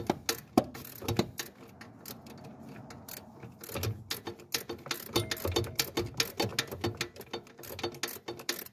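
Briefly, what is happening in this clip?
Hand ratchet wrench clicking in quick runs with short pauses, turning a bolt during removal of the starter motor.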